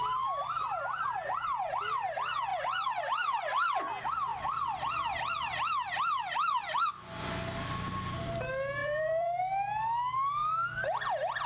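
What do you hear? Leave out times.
Emergency vehicle sirens sounding as vehicles drive past, switching between a slow rising-and-falling wail and a fast yelp, with more than one siren overlapping.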